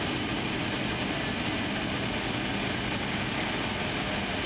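Boeing 757 jet engines at low taxi thrust heard from inside the cabin: a steady hum and hiss with a low, even drone underneath.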